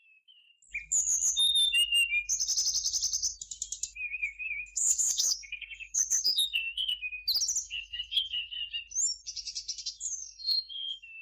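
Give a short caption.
Hill blue flycatcher singing.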